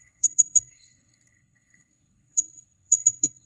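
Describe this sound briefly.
Blue-crowned hanging parrot (serindit) calling.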